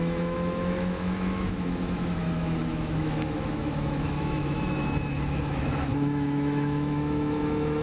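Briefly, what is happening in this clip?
Caterham Supersports race car's four-cylinder engine heard from its open cockpit under hard acceleration.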